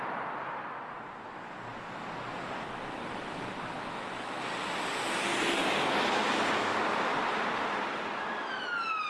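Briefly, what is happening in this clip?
Road traffic noise.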